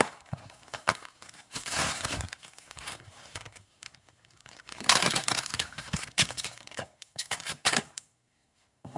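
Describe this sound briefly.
Cardboard snack boxes being torn open by hand, and the individually wrapped snacks in crinkly plastic and foil packets rustling as they are tipped out onto a pile. The sound comes in irregular bursts with short pauses between them.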